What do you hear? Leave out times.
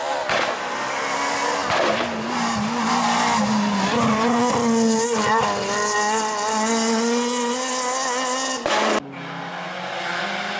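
Rally cars passing one after another at full throttle on a tarmac stage, among them a Renault Clio, a Mitsubishi Lancer Evolution and a Peugeot 206. Engines rev hard and climb in pitch through the gears, in four passes that each break off suddenly.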